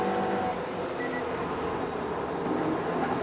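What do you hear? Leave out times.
Toyota GT86's flat-four engine heard from inside the cabin, driven hard on track through its automatic gearbox.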